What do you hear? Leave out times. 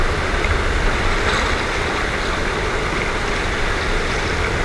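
Steady rush of fast-flowing river water around a kayak.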